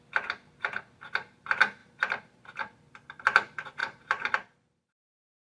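Front pushbuttons of a Potter PFC-4410 fire alarm control panel clicking under quick repeated presses, about four clicks half a second in uneven runs, as the programming menu is stepped through. The clicks stop suddenly about four and a half seconds in.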